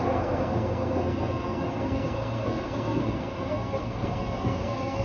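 Inside a JR East E233-series electric train running between stations: a steady rumble of wheels on rail and the car body, with a faint steady tone held underneath.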